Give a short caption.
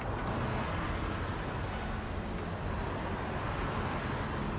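City road traffic: a steady wash of many cars and trucks.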